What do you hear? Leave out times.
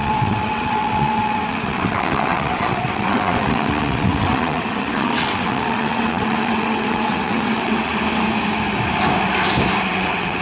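A Hitachi crawler piling rig's diesel engine and hydraulics running steadily under load as the drilling bucket is hoisted out of the bore on the kelly bar.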